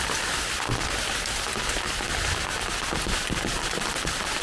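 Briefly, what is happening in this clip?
Steady rain with irregular sharp drops ticking close by, a few of them louder.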